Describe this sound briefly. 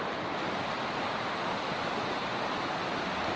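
Steady, even rushing of flowing river water, with no break or change.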